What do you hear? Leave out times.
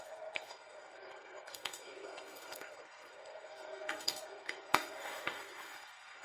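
A spatula scraping and tapping against the inside of a glass mixing bowl, with scattered faint clicks, as a minced chicken mixture is pushed out of the bowl.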